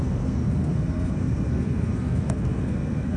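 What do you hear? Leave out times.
Steady engine and air noise in the cabin of an Embraer ERJ145 climbing after takeoff, its rear-mounted Rolls-Royce AE3007 turbofans running at climb power with a constant low hum.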